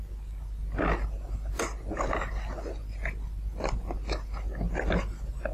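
Hands handling a foam model airplane's plastic landing-gear leg while hooking a rubber band over a bamboo pin. A rustle about a second in and one sharp click just before two seconds are followed by a scatter of small clicks and scrapes.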